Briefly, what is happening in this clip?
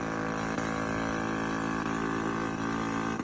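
Steady engine drone of motor scooters riding along a road, holding a near-constant pitch.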